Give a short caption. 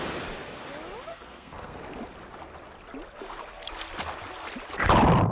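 Small sea waves washing in shallow water, with wind on the microphone.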